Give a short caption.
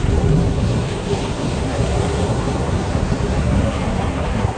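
Ocean surf breaking and washing up a sandy beach, with wind buffeting the microphone.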